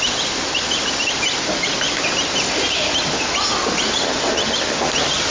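Many short, high-pitched bird chirps, several a second, over a steady background hum of city and river noise.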